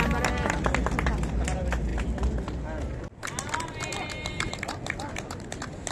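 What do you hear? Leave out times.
Voices of onlookers talking, no clear words, over a steady run of sharp clicks and taps.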